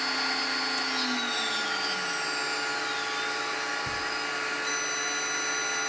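CNC router spindle, driven by a VFD, running steadily at speed, with a high-pitched whine over the motor noise.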